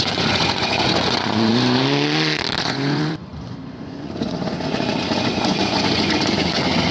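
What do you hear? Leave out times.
Mitsubishi Lancer Evolution rally cars' turbocharged four-cylinder engines passing at full throttle on a gravel stage, one after the other. Each revs up with a rising engine note, broken by quick gear changes, amid sharp crackles.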